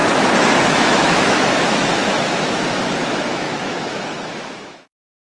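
Steady rushing wash of sea surf, fading out over about five seconds into silence.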